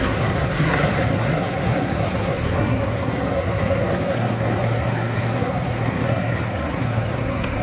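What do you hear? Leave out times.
Allis-Chalmers Model B tractor's four-cylinder engine running under load as it pulls a mounted plough through stubble.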